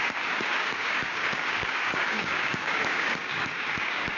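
Audience applauding: a dense, steady patter of many hands clapping, with sharper single claps standing out close to the microphone from the speaker on stage clapping along.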